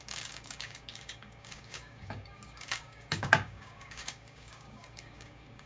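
Plastic foil wrapper of a Donruss baseball card pack crinkling and tearing as it is handled and opened by hand, in scattered soft crackles with a couple of louder ones about three seconds in.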